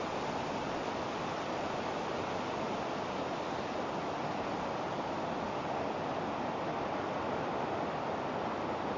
Wind blowing through cottonwood trees on a hot June day in a canyon in Grand Staircase/Escalante National Monument, Utah. This recording is a combination of three recordings I made with a Tascam DR-40. I cut out any mic noise and removed some of the lower frequencies to reduce mic noise. You can hear the leaves clattering together pretty well, and no cars or airplane noise.